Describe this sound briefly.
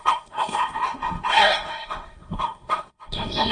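Domestic chickens clucking in quick, dense runs of short calls, with a few louder squawks.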